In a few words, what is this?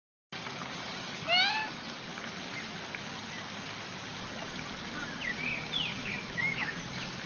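hum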